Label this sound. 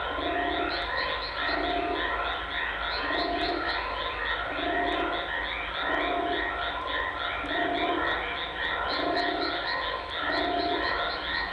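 frogs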